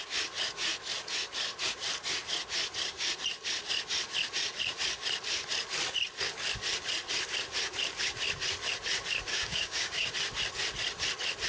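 Bow drill in use: the wooden spindle grinds in the fireboard's hole as the bow is stroked rapidly back and forth, an even rasping rhythm with a squeak on many strokes. This is the steady drilling that builds heat and dark wood dust toward an ember.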